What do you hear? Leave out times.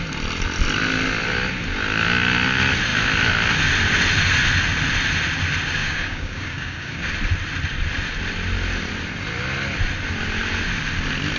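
Dirt bike engine heard from an onboard camera, revving up and down as the bike rides a rough dirt trail, with a few sharp knocks from bumps.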